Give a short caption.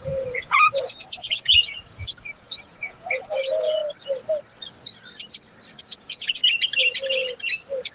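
Steady high-pitched insect trill running throughout, with scattered bird chirps and short calls over it. Bursts of low rumbling noise come and go through the first two-thirds.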